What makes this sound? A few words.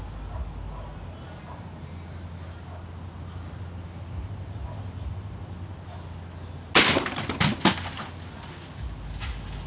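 air rifle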